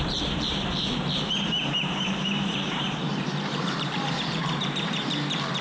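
Birds calling in a rapid run of short, high, downward chirps, several a second, loudest in the first half and fainter toward the end, over a steady low outdoor background.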